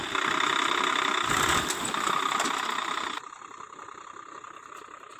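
Tractor engine running with the clatter of a tractor-mounted wheat reaper. The sound drops suddenly about three and a half seconds in, leaving a fainter steady hum.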